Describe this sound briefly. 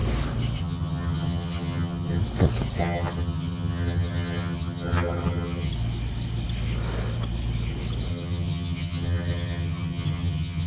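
Crickets chirping steadily in a continuous high trill, over a low steady hum, with a few scattered soft knocks or rustles.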